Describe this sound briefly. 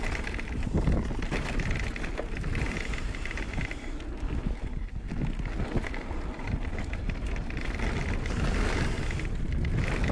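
Enduro mountain bike riding down a rough trail: constant wind noise on the microphone with a dense clatter of knocks and rattles from the bike over the ground.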